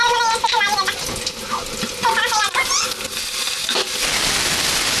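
Short high-pitched vocal calls sound in the background for the first few seconds. After a clink about four seconds in, food in hot oil in a cooking pan starts sizzling steadily.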